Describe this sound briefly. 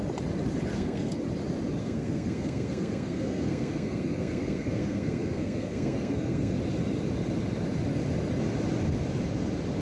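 Steady wind rumbling over the microphone, mixed with the wash of sea surf on the shingle.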